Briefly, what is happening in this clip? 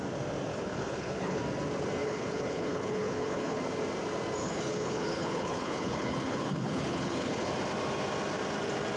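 Steel tracks of a Caterpillar 349E tracked excavator moving, a steady grinding rumble with squeals from the track chains and rollers over the running engine.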